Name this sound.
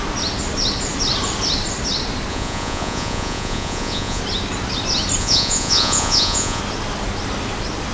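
bird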